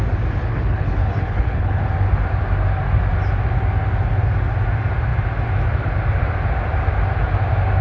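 Jet airliner engine noise, a steady low rumble with a faint whine on top.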